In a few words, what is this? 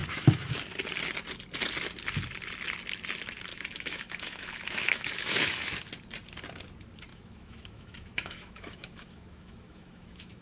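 plastic wrapper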